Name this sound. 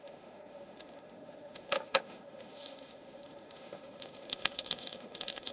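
plastic sheet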